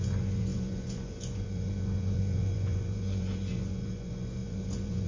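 Silicone spatula stirring and lightly scraping through thickening milk in a non-stick frying pan, giving faint short clicks at uneven intervals, over a steady low hum.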